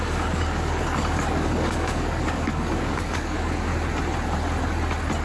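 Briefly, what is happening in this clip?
Miniature railway train running along the track.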